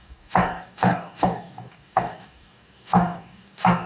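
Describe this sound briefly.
A low rumble with faint high chirps.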